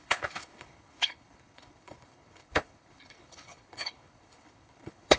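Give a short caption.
Scattered clinks and knocks of iron pottery-wheel parts being handled and set down on a steel workbench, a few with a short metallic ring.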